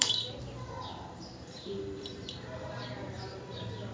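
Birds chirping, short high falling chirps repeated over and over, with one sharp, brief burst about a quarter second in that is the loudest sound.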